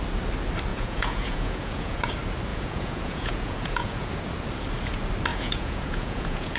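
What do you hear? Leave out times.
Pickleballs being hit and bouncing on the hard courts: about a dozen sharp, hollow pocks at irregular intervals.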